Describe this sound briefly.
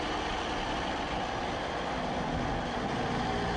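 Engine of a vehicle under way, running at a steady pitch, with road and wind noise.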